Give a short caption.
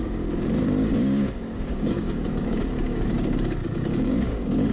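Yamaha two-stroke dirt bike engine being ridden, revving up and down over and over with the throttle, heard from on the bike with a steady low rush of wind.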